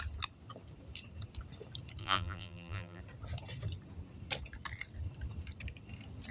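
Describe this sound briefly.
Cooked crab being eaten close to the microphone: irregular cracks and clicks of shell being bitten and broken, with chewing in between.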